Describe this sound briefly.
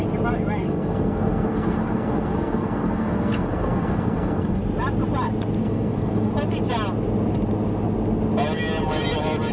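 Steady road and engine noise inside a Toyota FJ Cruiser's cabin at highway speed, a constant low hum and rumble. Short snatches of voices break in a few times.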